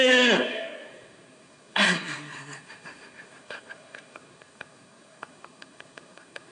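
A woman sobbing: a loud wailing cry that falls in pitch right at the start, another sob about one and a half seconds in, then a run of small irregular clicks as she catches her breath.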